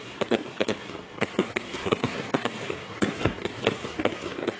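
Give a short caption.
A long string of firecrackers going off in a rapid, unbroken crackle of bangs, with louder pops scattered through it.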